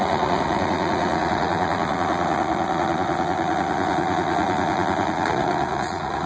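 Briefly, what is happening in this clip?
Crown Supercoach Series 2 school bus's rear engine running as the bus pulls away.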